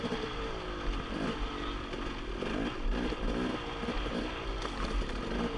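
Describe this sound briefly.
Dirt bike engine revving up and down constantly as it is ridden over rough, rutted single-track, with scattered thumps and clatter from the bike hitting bumps.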